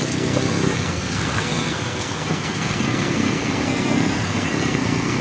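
Mahindra Bolero SUV driving through floodwater: a steady low engine note under the wash and splash of water pushed aside by its wheels. It cuts off suddenly near the end.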